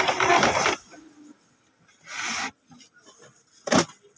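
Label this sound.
printer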